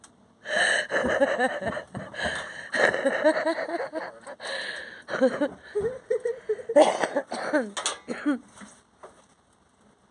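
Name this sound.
laughter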